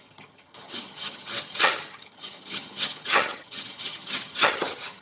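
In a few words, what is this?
knife chopping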